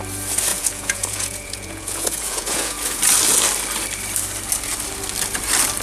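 Footsteps crunching and snapping through dry debris and brittle wood, with irregular cracks and rustles, loudest about halfway through.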